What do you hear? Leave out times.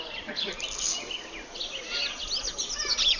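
Small birds chirping and calling throughout, with short rising and falling whistles and scattered light clicks and taps.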